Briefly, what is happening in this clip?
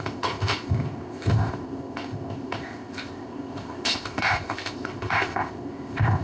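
Irregular small clicks and taps of hands handling the plastic housing and wire connections of a vacuum cleaner motor, over a faint steady low hum.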